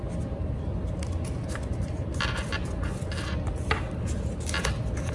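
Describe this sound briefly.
Construction paper rustling and rubbing against a cardboard toilet paper roll as it is wrapped and pressed around it by hand.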